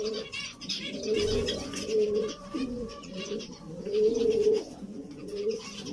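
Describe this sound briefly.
Small aviary birds calling continuously: high chirping and twittering from zebra finches over a run of repeated low cooing notes.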